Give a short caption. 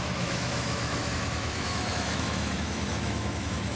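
Freight train passing close by.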